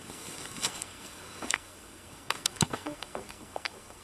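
A sleeping baby sucking on her fist: small wet sucking and smacking clicks, a few at first, then a quick cluster in the second half.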